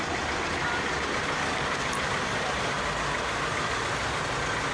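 Steady hum of distant street traffic.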